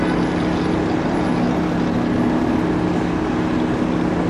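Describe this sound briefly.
Steady engine drone with a low, constant hum of several pitches.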